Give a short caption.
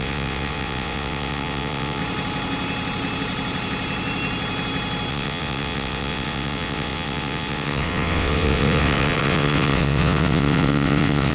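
Retrofitted Cummins diesel engine of an MAN 18.240 / Alexander Dennis Enviro300 single-deck bus, heard from inside the saloon. It runs at a steady, even note.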